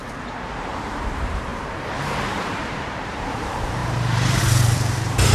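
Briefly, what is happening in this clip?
Motor vehicle noise.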